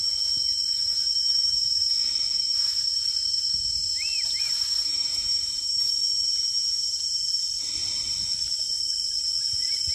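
Steady high-pitched drone of insects, unbroken throughout. A few faint short chirps come through it, around four and a half seconds in and again near the end.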